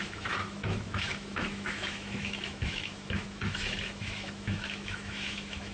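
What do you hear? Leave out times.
Bread dough being cut with a plastic knife and rounded by hand on a silicone baking mat: irregular soft knocks, taps and sticky squishes.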